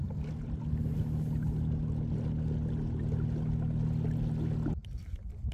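A small motor running with a steady low hum, with light water noise, that stops abruptly about four and a half seconds in.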